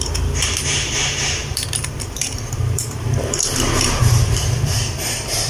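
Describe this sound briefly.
Small plastic and metal parts of a Takara Tomy Beyblade top clicking and scraping faintly as they are handled and fitted together by hand, in scattered short clicks.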